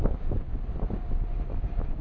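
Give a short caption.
Wind buffeting the microphone during an electric bike ride, with the faint whine of a Crystalyte 5305 hub motor rising and falling in pitch. Frequent short knocks and rustles come from the camera riding in a shirt pocket.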